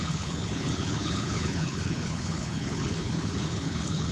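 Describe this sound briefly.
Steady low outdoor rumble, with a few faint short high tones over it.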